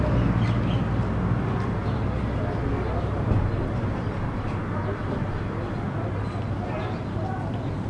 Tel Aviv-Yafo, Israel - Main street around 12pm
Street, Car pass, Murmur, Birds
March 2016